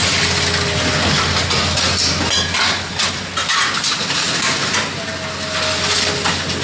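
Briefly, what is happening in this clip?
Excavator with a lifting magnet handling scrap iron: a steady engine drone under long spells of rattling and scraping metal.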